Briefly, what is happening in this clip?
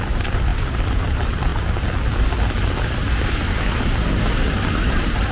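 Steady rain hiss.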